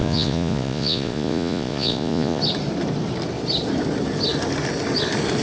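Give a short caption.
G-scale model diesel locomotive running past with a string of ore cars.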